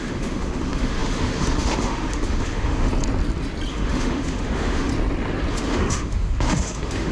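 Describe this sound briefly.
Canyon Strive enduro mountain bike rattling and clattering over rocks on a descent, with wind buffeting the helmet camera's microphone.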